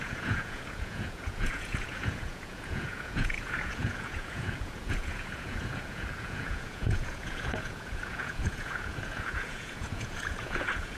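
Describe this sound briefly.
Stand-up paddleboard paddling at sea: paddle strokes and water splashing and lapping against the board, with a few sharp knocks along the way.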